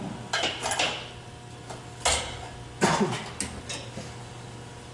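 Steel locking C-clamps clanking and clicking against laser-cut steel plates and the steel welding table as they are set and clamped down. There are several sharp metallic clanks, the loudest about three seconds in, over a steady low hum.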